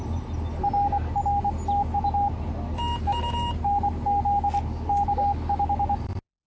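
Morse code (CW) beeps from a Yaesu FT-736R transceiver. A slightly higher tone comes in short keyed groups while the operator works the key, taking turns with a slightly lower tone sending dots and dashes, the other station coming back. There is a steady low hum underneath, and the sound cuts off suddenly about six seconds in.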